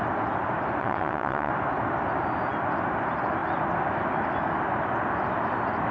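Steady, even outdoor background roar with no distinct events.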